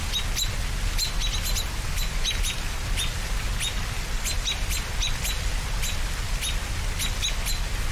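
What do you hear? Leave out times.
Birds chirping.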